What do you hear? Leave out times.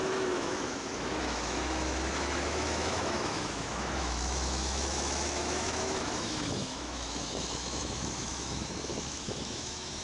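Road traffic.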